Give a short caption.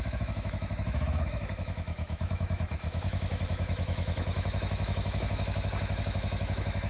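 Sport motorcycle engine idling steadily, in first gear.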